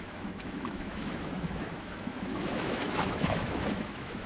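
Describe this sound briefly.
Mediterranean sea waves washing and splashing at the shore, recorded in air just above the water.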